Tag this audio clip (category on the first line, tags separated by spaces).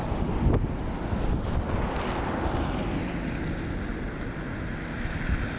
Sound effects > Vehicles
car traffic vehicle